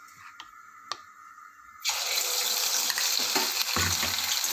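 A couple of light clicks, then about two seconds in a ladleful of rava paniyaram batter goes into hot oil in a kadai and sets off a sudden, loud, steady sizzle of deep-frying.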